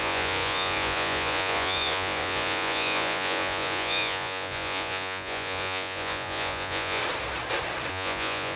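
Newborn kittens giving thin, high mews, four short calls about a second apart in the first half, over a steady hiss.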